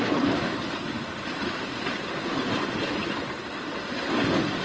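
Sea water washing and lapping against rocks, with wind blowing over the microphone; the wash swells a few times, about half a second in and again near the end.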